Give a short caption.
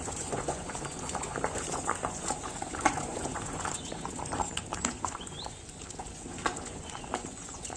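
Plums boiling hard in water in a stainless steel pot: a steady crackle of bubbling and popping.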